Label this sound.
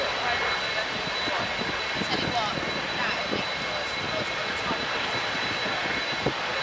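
jet airliner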